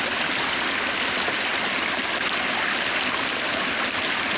Soundscapes > Nature
Brook In The Park
A gentle stream, softly babbling over smooth stones, recorded with crystal-clear fidelity on the Sony A7 III. The sound is a peaceful and immersive whisper of nature, capturing every delicate splash and murmur with warm, detailed richness.
A7III, ambience, ASMR, audio, babbling, brook, calming, crisp, delicate, field, flow, gentle, high, immersive, murmur, natural, nature, peaceful, quality, recording, serene, Sony, soothing, sounds, soundscape, stream, water